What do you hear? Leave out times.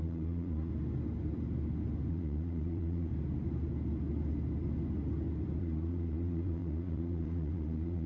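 Steady, deep cabin drone of a Boeing 737-800 climbing out after takeoff: CFM56-7B turbofan engines and airflow heard from inside the cabin, with a faint high whine over it.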